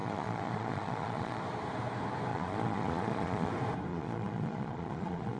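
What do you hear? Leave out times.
Steady road and tyre noise of a moving car, heard from inside the cabin.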